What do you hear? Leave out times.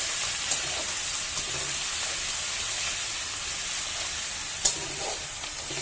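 Onion and cumin seeds sizzling in hot oil in a wok.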